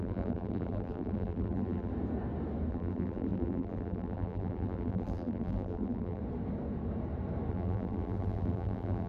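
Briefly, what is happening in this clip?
1965 ASEA M28 tram running, heard from inside the passenger saloon: a steady rumble of wheels on rail with a low hum underneath.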